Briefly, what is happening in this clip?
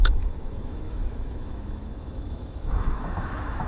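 Road traffic passing on a bridge.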